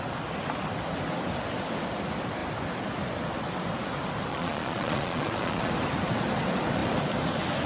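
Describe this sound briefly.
Sea surf breaking on a beach.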